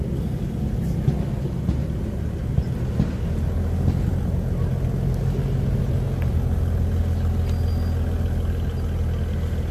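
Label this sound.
car engine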